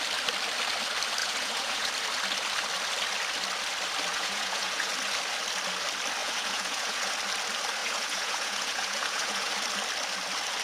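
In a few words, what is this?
stream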